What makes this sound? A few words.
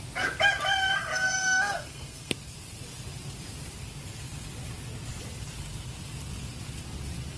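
rooster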